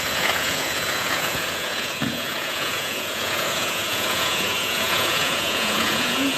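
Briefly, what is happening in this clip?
Electric hand mixer with twin wire beaters running steadily, its motor whirring as it whisks eggs and vanilla essence in a plastic bowl.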